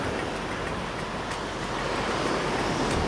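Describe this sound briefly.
Sea waves washing against a rocky shore.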